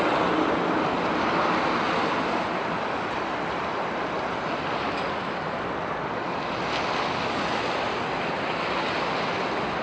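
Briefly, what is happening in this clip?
Steady wind and water noise: waves washing with wind on the microphone, and a faint low hum underneath.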